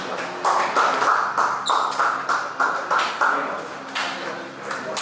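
A quick run of sharp hand slaps, about three a second, then scattered softer pats: players slapping each other's backs as they hug in a locker room.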